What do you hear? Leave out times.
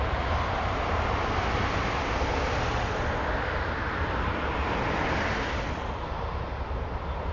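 Engines of Airbus A320-family jet airliners running loud and steady over a deep rumble.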